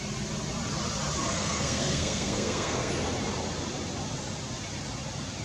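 Steady, loud background rumble and hiss with no distinct events.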